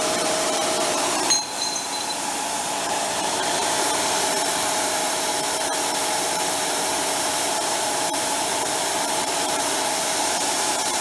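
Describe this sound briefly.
Homemade propane micro jet burner (a turbocharged blow torch) running: a steady, loud rush of air and flame with a steady whine in it, from a high-velocity air jet swirling air and propane through a red-hot combustion can.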